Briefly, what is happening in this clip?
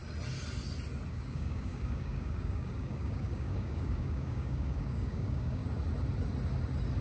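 Long freight train of empty double-stack well cars rolling past.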